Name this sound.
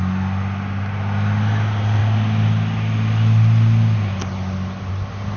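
motor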